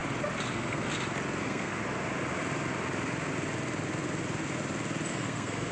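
Steady road traffic: the engines of a car-carrier truck and small motorbikes running as they move along the road.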